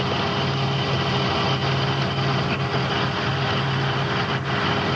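A vehicle engine idling steadily under a constant hiss, with a couple of faint ticks.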